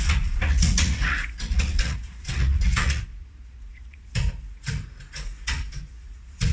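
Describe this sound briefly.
Louvered wooden door rattling and knocking in its frame as a cat paws and scratches at its slats, in long bursts broken by short pauses.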